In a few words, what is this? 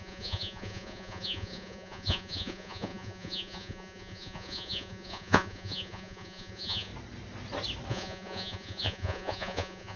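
bird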